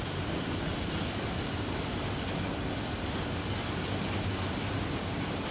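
Autorack cars of a freight train rolling past close by: a steady rumble and rush of steel wheels on the rails.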